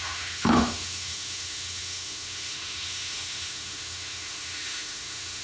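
One short, sharp thump about half a second in, over a steady faint hiss.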